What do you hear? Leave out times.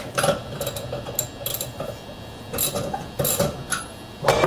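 Metal clinks and knocks as a wrench loosens the single nut on a centrifuge's cast aluminium rotor bowl and the bowl is lifted off its spindle.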